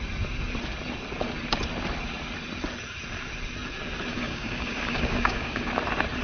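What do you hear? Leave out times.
Mountain bike's rear freehub buzzing steadily as the bike coasts down a dirt singletrack, over the rustle of the tyres.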